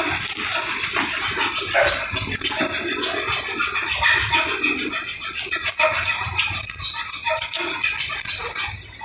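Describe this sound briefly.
Water from a plastic watering can's rose sprinkling onto a seed-cell tray and potting soil: a steady spray hiss that starts abruptly.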